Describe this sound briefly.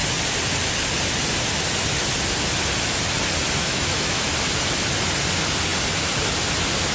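Jägala waterfall.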